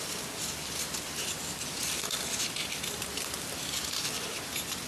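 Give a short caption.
Pressed eyeshadow being scraped and crumbled out of a plastic palette pan with a thin metal spatula.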